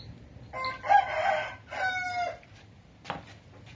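A rooster crowing once, in two parts with a brief break between them and the second part falling slightly in pitch. A single short knock follows near the end.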